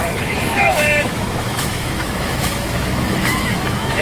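Dragon boat crews racing: shouted calls in the first second, then a steady wash of paddle and water noise with faint regular strokes a little under a second apart.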